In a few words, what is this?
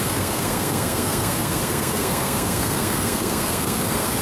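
stream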